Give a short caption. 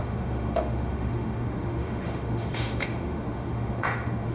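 Steady low hum of a shop fan, with a few scattered sharp clicks and clinks.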